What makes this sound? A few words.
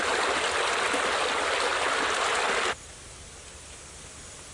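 stream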